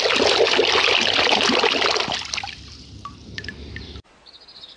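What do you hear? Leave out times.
A low hum with a few clicks.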